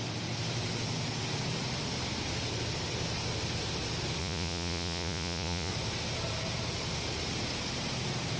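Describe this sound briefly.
Grain-cleaning plant running: destoner, grader, bucket elevator and blower fans working with grain passing through, a steady low hum under a loud rushing hiss.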